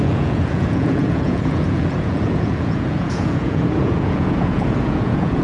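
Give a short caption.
Boeing 737-800 airliner's CFM56-7B turbofan engines heard from below after it has passed overhead: a steady low jet rumble that slowly fades as the aircraft draws away.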